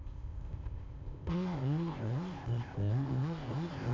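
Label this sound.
chainsaw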